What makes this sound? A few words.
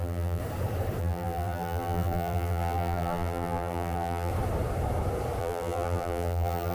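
train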